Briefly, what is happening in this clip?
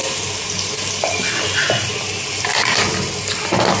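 Chopped vegetables frying in oil in a steel pot: a steady sizzle.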